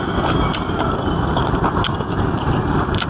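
Close-up chewing of a mouthful of boneless chicken feet, with a few sharp crunching clicks over a steady low rumble.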